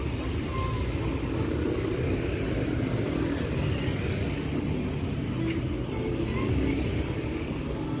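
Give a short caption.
Steady road traffic noise: vehicle engines running continuously in the street.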